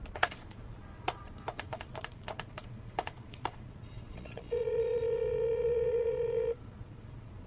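Corded desk telephone being dialled: a run of sharp clicks as the handset is handled and the keys are pressed, then a steady telephone tone in the earpiece for about two seconds, starting a little past the middle.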